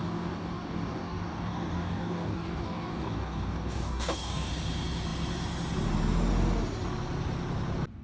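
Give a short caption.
Diesel engine of a Mack Granite garbage truck idling steadily.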